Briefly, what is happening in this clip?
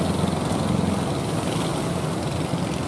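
Small motors of outrigger fishing boats running steadily as the boats head out through rough surf, over a constant wash of waves.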